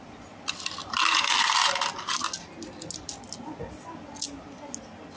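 Metal coins tipped out of a plastic coin-sorter bin into a hand. About a second in there is a dense jingling clatter lasting under a second, followed by scattered clinks as the coins are handled in the palm.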